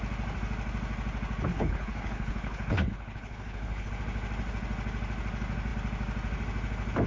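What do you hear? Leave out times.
Woodland Mills HM130 portable bandsaw mill's gasoline engine idling steadily.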